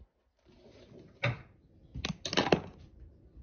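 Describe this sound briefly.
A few sharp knocks and clatters.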